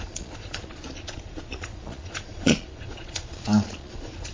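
A person chewing and eating, with scattered light mouth clicks and two brief voiced murmurs a few seconds in.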